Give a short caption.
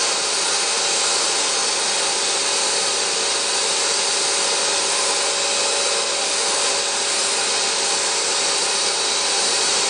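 CNC milling machine running, its spindle and small end mill cutting a slot in a plate: a steady high hiss with several steady tones held throughout.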